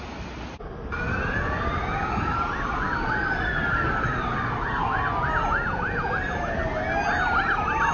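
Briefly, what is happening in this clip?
Street traffic on a wet road.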